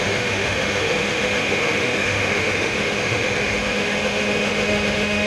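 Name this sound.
blender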